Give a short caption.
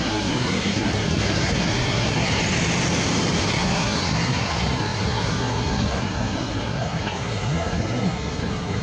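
City street traffic noise.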